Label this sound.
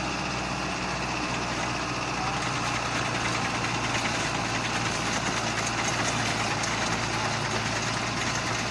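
tractor engine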